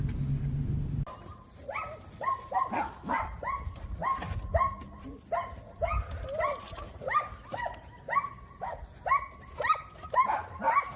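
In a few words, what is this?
dog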